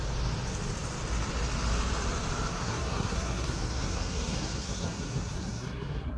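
Steady rumble and hiss of road-vehicle noise; the higher hiss drops away near the end.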